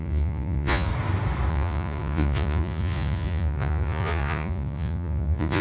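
Metal sheet pan handled at a convection oven: a sharp knock about half a second in and another near the end as the oven door opens and the tray goes onto the rack, over a steady low hum.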